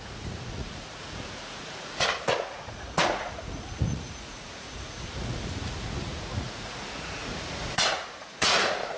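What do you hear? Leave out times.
Shotguns firing at driven pheasants and partridges, about eight shots at differing distances down the line.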